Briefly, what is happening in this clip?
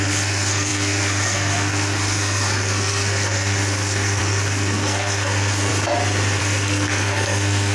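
Steam-heated khoya kadhais running: a steady low hum from the four-arm stirrer drives, over a constant hiss of steam and churning, boiling milk.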